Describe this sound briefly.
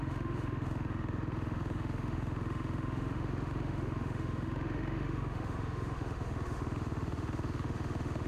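Dirt bike engine running at a fairly steady speed through the ride, holding an even note with only small changes in pitch.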